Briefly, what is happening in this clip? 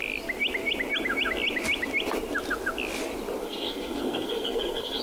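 Wild birds calling faintly: quick runs of short, rising chirps, several birds overlapping, over a faint steady background hum.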